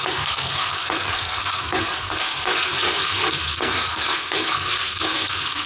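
Chopped onion and curry leaves sizzling in hot oil in a kadai while a wooden spatula stirs them, scraping the pan about once a second. The onions are being sautéed until soft.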